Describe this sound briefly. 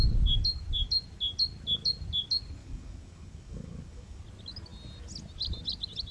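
A songbird singing.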